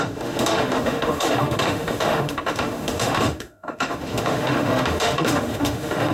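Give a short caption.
Barrel reamer being turned by hand in a rifle barrel's bore, cutting with a dense, rapid scraping chatter.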